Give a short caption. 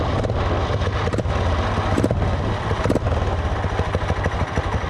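Single-cylinder four-stroke 212 cc engine of a motorized bicycle running steadily under way.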